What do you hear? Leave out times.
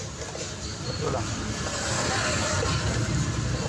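Wrench work on clutch pressure-plate bolts.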